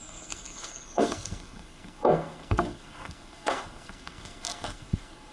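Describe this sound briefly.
Wood being chopped: about seven sharp strikes at uneven intervals.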